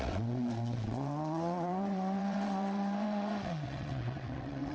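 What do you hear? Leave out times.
Rally cars driven hard on a gravel stage, one after another.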